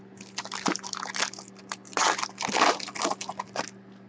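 Foil trading-card pack wrapper being torn open and crinkled by hand: a run of crackles that is loudest in the middle and stops a little before the end.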